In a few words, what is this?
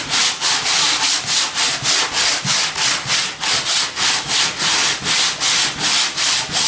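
sandpaper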